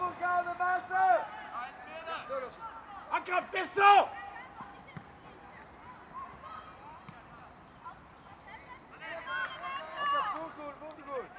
Coaches shouting instructions at the young players, busses and cars passing by on the road, distant birds.
Tech Note : Sony PCM-D100 internal microphones, wide position.